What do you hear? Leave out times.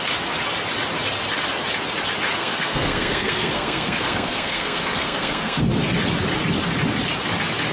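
Heavy rain falling steadily, with thunder.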